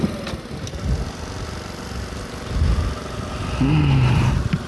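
Honda Grand Astrea motorcycle's small single-cylinder four-stroke engine running at road speed, heard from the bike with wind buffeting the microphone. About three and a half seconds in, a short steady-pitched sound lasts under a second.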